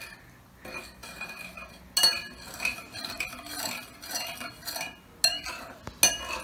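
Metal spoon stirring salt into water in a ceramic bowl, scraping and clinking unevenly against the bowl, with the sharpest clinks about two seconds in and again near the end.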